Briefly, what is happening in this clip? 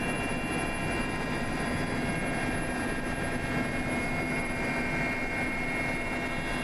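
Mi-8 helicopter's turboshaft engines and rotor heard from inside the cockpit in cruise flight: a loud, steady drone with several constant high whining tones over it.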